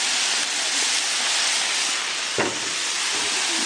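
Rice, shrimp and vegetables sizzling on a hot Blackstone flat-top griddle, with soy sauce just poured over the rice: a steady hiss, with one knock about two and a half seconds in.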